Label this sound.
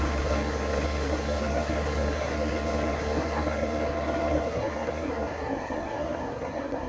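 train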